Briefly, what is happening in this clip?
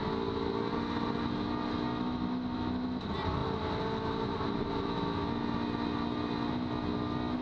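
Rally car engine running hard at speed, heard from inside the cabin over constant tyre and road noise on a snow stage.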